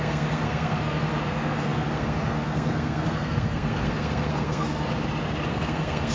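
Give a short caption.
Steady, even hum of a standing diesel train's engine running at a standstill.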